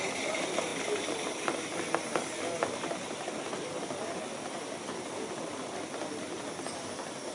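Live-steam G scale Puffing Billy NA model locomotives hissing steam steadily as the train runs past, with a handful of sharp clicks between about a half and two and a half seconds in.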